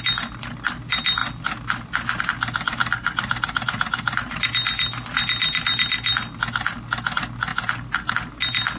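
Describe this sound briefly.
Caveman drummer alarm clock toy going off: the motor-driven caveman figures tap their sticks rapidly on the toy's plastic drums, cymbal and log in quick clattering runs, with a steady low hum underneath.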